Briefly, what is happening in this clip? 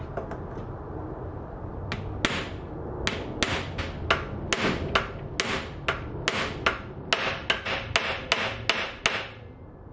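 A star nut being hammered into a bicycle fork's steerer tube with a star nut setting tool.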